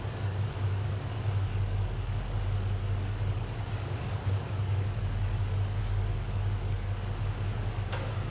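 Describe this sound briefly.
Swapped-in 5.7 Hemi V8 engine idling steadily.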